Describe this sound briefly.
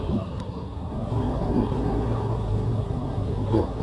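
Motor vehicles driving slowly on a rough road: continuous engine drone and road rumble.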